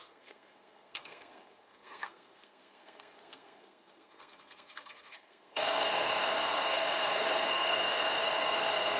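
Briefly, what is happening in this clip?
Irregular scraping strokes of the lathe's tool bit being touched up by hand, because it was not cutting cleanly.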